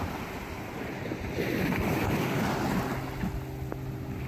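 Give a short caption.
Sea waves washing against jetty rocks in swelling surges, with wind buffeting the microphone.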